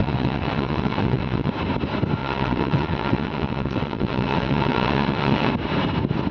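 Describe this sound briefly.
Jet engines of taxiing F-22 Raptor fighters (Pratt & Whitney F119 turbofans) running at low taxi power: a steady rushing hum with a faint whine.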